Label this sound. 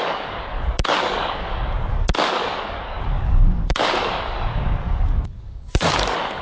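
gunshot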